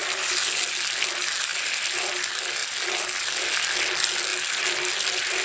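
Sorrel-jelly sauce bubbling and sizzling in a cast iron skillet over a wood fire, a steady hiss with quick small pops, while a wooden spatula stirs it.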